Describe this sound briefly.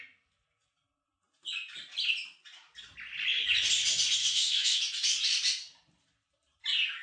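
Budgies chattering and warbling in short bouts with brief pauses.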